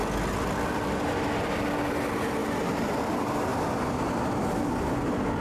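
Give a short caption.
Diesel railcars (a KiHa 28 and a KiHa 52) running past at close range: the underfloor diesel engines hum steadily over the rumble of the wheels on the rails.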